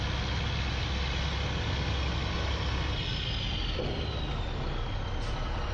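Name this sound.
truck engine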